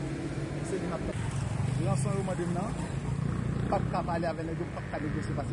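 Street noise: a motor vehicle engine running steadily close by, with people talking over it. It starts suddenly just after the start.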